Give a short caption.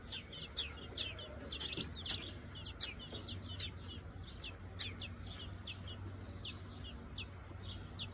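American robin nestlings begging at the nest.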